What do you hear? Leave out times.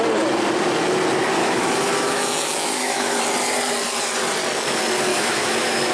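A pack of E-Mod (modified) race cars running at speed on an asphalt oval, their engines rising and falling in pitch as they pass through the corners and down the straight.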